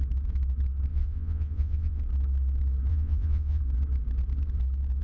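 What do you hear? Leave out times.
Wind buffeting the camera's microphone as a bicycle rolls downhill on a gravel road: a loud, steady low rumble, with the faint crunch and patter of tyres on gravel beneath it.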